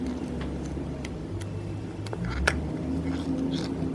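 Small sticky clicks and crackles as product is squeezed from a plastic L'Oréal Accord Parfait tube onto slime, with one sharper click a little past halfway, over a low steady hum.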